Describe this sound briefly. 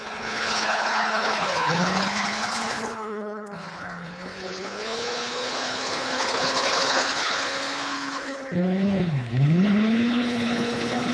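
Ford Fiesta R2 rally car's 1.6-litre four-cylinder engine revving hard on a gravel stage, the pitch climbing and dropping sharply with gear changes and lifts. Several passes are cut together, with gravel spray hissing under the engine.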